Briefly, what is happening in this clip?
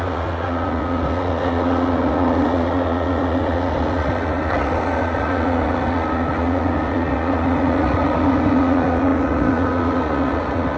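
Diesel engine of a Bobcat compact track loader running steadily under load while dragging logs with its rear grapple, a constant engine hum that eases slightly as the machine moves off.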